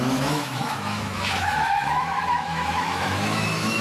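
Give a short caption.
The super-modified 1460cc Mini Special's engine revving up and dropping back again and again as it is driven flat out between tight turns, with the tyres squealing and skidding through each turn.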